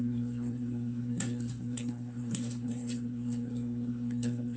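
Plastic wrapper of a chocolate bar crackling in scattered sharp clicks as it is pulled open by hand, over a steady low hum.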